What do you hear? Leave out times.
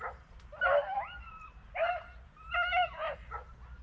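Beagles baying on a rabbit's trail: several dogs giving tongue in short, repeated, pitched yelps and bays, sometimes overlapping.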